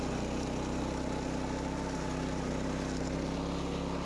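Wing mower's small petrol engine running steadily at constant speed, with an even, unchanging drone.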